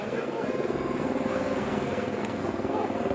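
Helicopter rotor running steadily with a fast, even beat, just after setting down its slung load, with indistinct voices of people nearby.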